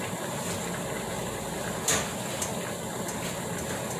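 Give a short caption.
Scattered short clicks and knocks of things being handled at a kitchen sink, over a steady background hiss.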